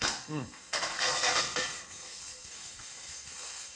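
Clatter of food and a utensil in a pan about a second in, then a steady sizzle as food starts frying in a hot stir-fry pan.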